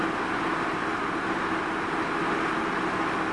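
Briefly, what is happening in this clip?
Steady engine and running noise of a Mitsubishi Fuso Rosa minibus, heard from inside the passenger cabin.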